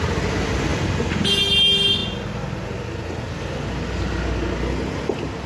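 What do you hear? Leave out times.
Street traffic: a steady rumble of passing vehicles.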